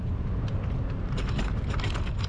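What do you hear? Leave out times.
Bicycle ride recorded from the bike: a steady rumble of wind and road on the microphone, with the bike rattling and clicking irregularly over the pavement.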